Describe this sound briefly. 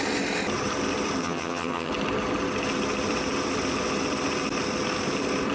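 Wood lathe running steadily with a steady hum while a hand-held turning tool cuts the spinning wooden goblet blank, a continuous shaving hiss.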